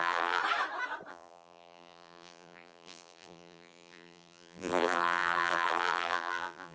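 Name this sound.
laughter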